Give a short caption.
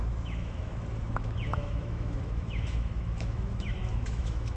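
BMX bike rolling along a paved sidewalk, with a steady low rumble of tyre and wind noise on the mic.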